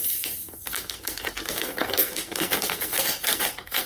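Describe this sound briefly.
Foil MRE drink-powder pouch crackling and crinkling as it is torn open and handled.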